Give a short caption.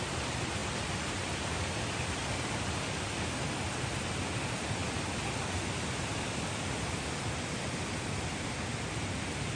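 Keila waterfall, a wide river waterfall, pouring over a rock ledge with a steady rushing sound.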